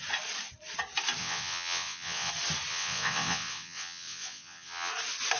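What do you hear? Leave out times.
Cardboard box and plastic wrapping rustling and crinkling as an acrylic desk organizer is unpacked by hand.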